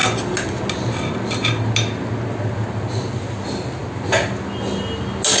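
Metal tongs clicking against the side of an aluminium cooking pot, a few light clinks spread out, then a louder clatter just before the end.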